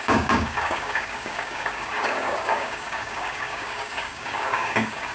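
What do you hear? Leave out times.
Wooden spatula scraping chopped coriander leaves off a small plate into a pan of prawn curry.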